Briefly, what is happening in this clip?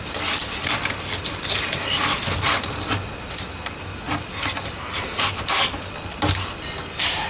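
Small irregular clicks and rubbing as fingers work a laptop keyboard's flat ribbon cable into its connector on the motherboard.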